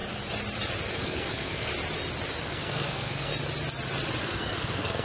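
Heavy monsoon rain pouring and strong wind buffeting the microphone, over the low running of motorcycle and car engines in slow traffic.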